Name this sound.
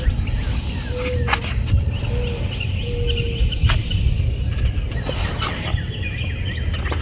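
birds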